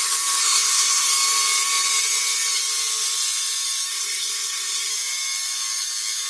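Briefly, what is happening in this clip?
Makita HS301D CXT cordless circular saw spinning up and cutting through birch plywood: a steady high motor and blade whine over the rasp of the cut.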